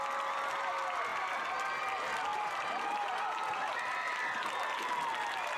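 Stadium crowd applauding and cheering, with many voices shouting over a steady wash of clapping.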